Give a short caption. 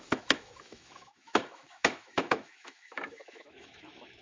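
A hammer striking nails into the wooden planks of a boat hull.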